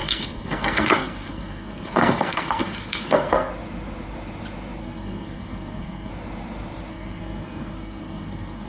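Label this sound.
packaging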